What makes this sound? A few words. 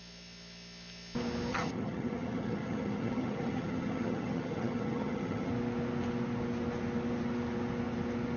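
stove fan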